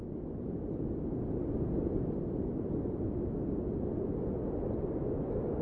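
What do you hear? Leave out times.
A steady, low rushing rumble of noise with no distinct tones, slowly growing louder.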